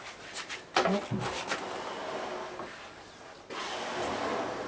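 Heavy marble slab scraping as it is pushed over rough wooden log beams: a continuous rubbing scrape with a few knocks about a second in, growing louder near the end.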